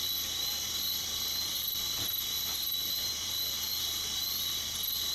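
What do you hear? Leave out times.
Night chorus of crickets and other insects: a steady, high, shrill chirring in several layers that does not let up. A low steady hum runs underneath.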